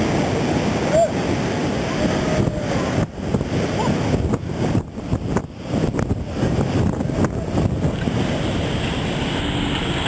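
Heavy surf breaking on a river-mouth bar, a dense, continuous rush of waves, with wind buffeting the microphone.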